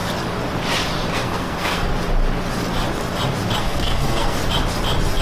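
Threaded rod gland of a 2-inch-bore tractor hydraulic cylinder being spun off by hand: metal threads rubbing and scraping. There are a few scattered clicks, then from about halfway a light, regular ticking about three times a second as the gland turns.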